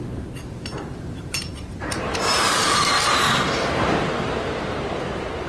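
A few light metal clinks as steel pieces are handled on an anvil, then about two seconds in one long metal-on-metal scrape, lasting about a second and a half, as a flat steel bar is drawn against a thin metal plate; the metal rings faintly and fades away over the following seconds.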